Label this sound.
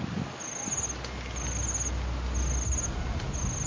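insect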